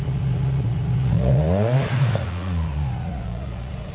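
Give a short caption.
Subaru Forester flat-four engines through aftermarket exhausts.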